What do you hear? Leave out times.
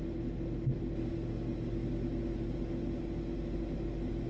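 Room tone in a pause: a steady low hum with a few fixed pitches and faint hiss.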